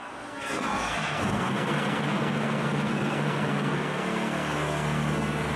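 Concrete hollow-block production machinery running. A loud mechanical noise comes in about half a second in and settles into a steady hum with a low tone.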